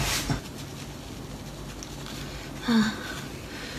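A woman sneezing: a short rising 'ah' runs into a sharp sneeze at the start, and a second short 'ah' with a smaller burst comes about three seconds in.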